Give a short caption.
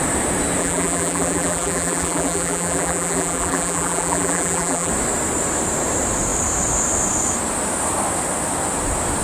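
Insect chorus.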